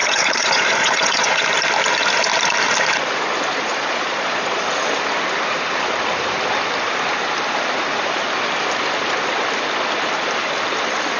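Filtered water trickling in a thin stream from the sand tier of a three-tier bandana water filter into a partly filled steel pot, splashing on the water's surface. The splashing cuts off abruptly about three seconds in, leaving a steady quiet hiss.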